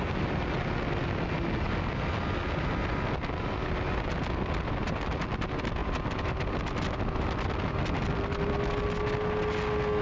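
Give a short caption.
Motorcycle engine at speed under heavy wind rush on the microphone.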